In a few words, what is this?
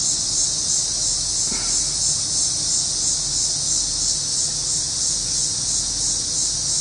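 insects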